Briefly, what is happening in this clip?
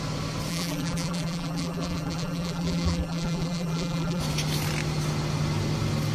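A motor vehicle's engine running steadily, a low hum that slowly gets a little louder, with a few brief rustles of paper sheets being handled.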